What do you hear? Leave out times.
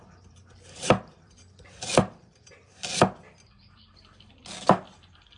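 Cleaver slicing carrots into rounds on a wooden chopping block.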